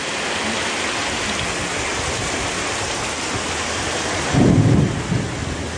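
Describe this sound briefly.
Heavy tropical downpour: a dense, steady hiss of rain on ground, leaves and roofing.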